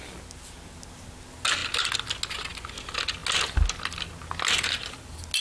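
Small plastic toy monorail parts being handled: several bursts of clicking and crackling rattles, starting about one and a half seconds in, with a thump near the end.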